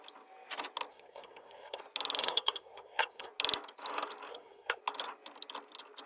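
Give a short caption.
Claw hammer striking a wooden board in quick runs of sharp taps with short pauses between, denting the wood surface.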